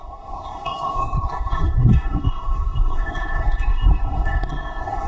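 Chimes ringing: many clear tones struck at irregular moments, each ringing on and overlapping the others, over a low rumble.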